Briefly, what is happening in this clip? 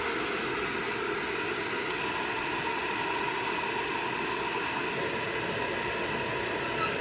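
Hair dryer blowing steadily.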